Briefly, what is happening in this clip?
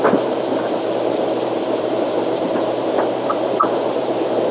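Hands working thread and a bobbin at a fly-tying vise, making a handful of soft clicks and taps over a steady background hiss with a thin high whine.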